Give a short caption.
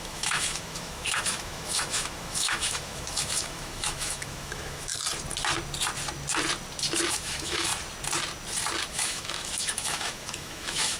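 Chef's knife dicing green bell pepper on a plastic cutting board.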